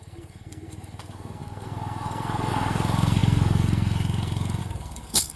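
A small engine, like a motorcycle's, passes by: its rapid low pulsing grows louder toward the middle, then fades away. A single sharp click comes near the end.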